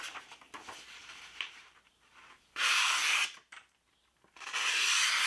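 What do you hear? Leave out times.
HAN-313 folding knife's blade slicing through a sheet of paper in a sharpness test.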